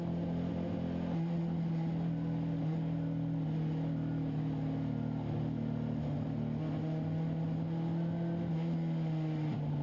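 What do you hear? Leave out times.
Vintage sedan race car's engine heard from inside the stripped cockpit, held loud at high revs.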